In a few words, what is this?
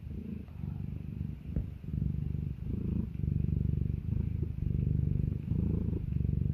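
cat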